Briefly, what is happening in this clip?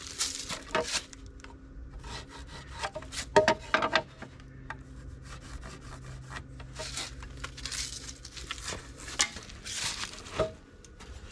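Wooden boards being handled on sawhorses: irregular rubbing and scraping of lumber sliding on wood, with a few light knocks.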